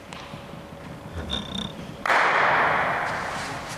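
A single loud bang about two seconds in, echoing through a large sports hall and dying away slowly, over faint hall room noise. A brief high squeak comes just before it.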